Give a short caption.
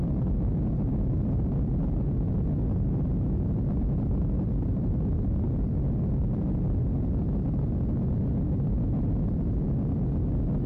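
Jet airliner at take-off thrust heard from inside the passenger cabin: a loud, steady low rumble as the plane finishes its runway roll, lifts off and climbs.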